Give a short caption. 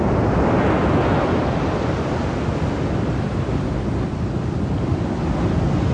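Sea surf washing and breaking over a rocky shore.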